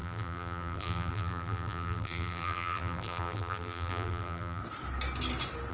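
A metal ladle stirring thick boiling curry in a metal kadai, with a few clinks and a scrape of the ladle against the pan, over a steady low hum.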